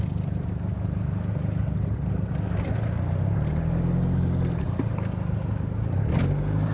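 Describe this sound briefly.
Car engine running, heard from inside the cabin, its pitch rising and falling a couple of times as the car pulls away and turns. A few light clicks sound over it.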